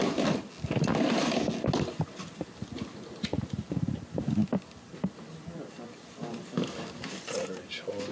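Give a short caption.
Handling noise from unpacking a kit out of a moulded plastic carrying case.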